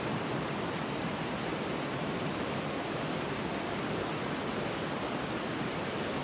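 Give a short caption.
A waterfall and its pool of water: a steady rush of falling and churning water.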